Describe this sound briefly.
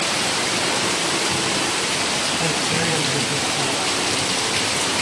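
Steady rushing and splashing of a waterfall pouring into a rock gorge close by, an even hiss that does not let up.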